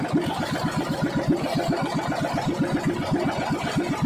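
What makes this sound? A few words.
boat engine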